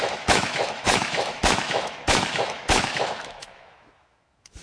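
Black powder revolver fired six times in quick succession, about one shot every 0.6 seconds, each report trailing off in an echo. The shots empty the cylinder and then stop.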